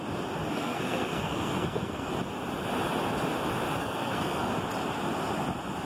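Ocean surf breaking and washing up a sand-and-rock beach, a continuous rush of waves that swells about half a second in and eases a little near the end.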